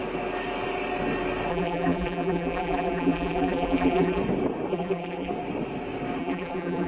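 Mitsubishi motor grader's diesel engine running steadily under load, a constant engine note over a heavy rumble, as the grader moves its blade through loose soil.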